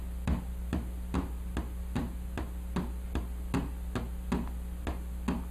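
Steady, even ticking, about two and a half sharp ticks a second, over a low electrical hum.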